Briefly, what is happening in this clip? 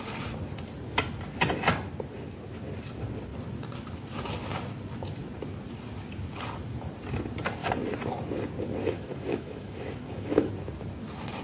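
Biting and chewing freezer-frost-covered ice: sharp, crackly crunches in irregular clusters.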